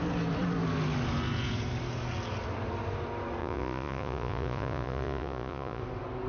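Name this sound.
race car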